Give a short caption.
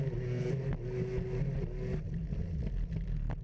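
Racing jet ski's engine, heard from a camera on its hull, revving up and falling back again and again through the turns, over the rushing noise of water spray and wind.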